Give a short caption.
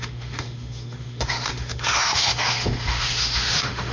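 A picture book's paper page being turned and the book handled.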